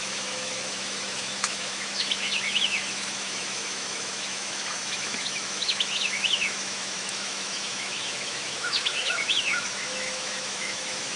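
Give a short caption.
Field ambience in late summer: a steady high-pitched insect drone.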